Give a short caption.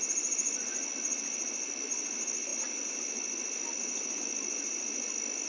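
Crickets and other night insects chirring as a steady, high-pitched chorus of several tones.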